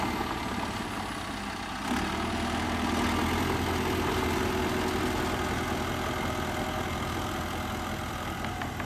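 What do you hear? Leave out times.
Caterpillar D3 bulldozer's diesel engine running steadily as the dozer pushes dirt with its blade, growing louder as it comes closer.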